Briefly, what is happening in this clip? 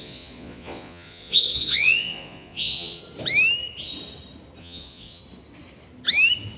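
A canary singing: a string of short, sharply rising notes.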